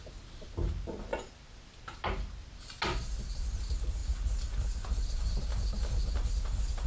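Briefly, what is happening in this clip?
Kitchen knife being sharpened on a Shapton Pro 1500-grit whetstone.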